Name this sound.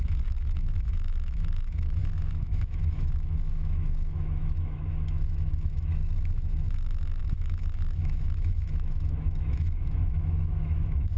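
car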